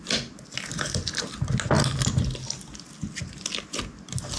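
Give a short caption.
Clear slime being kneaded and mixed by hand.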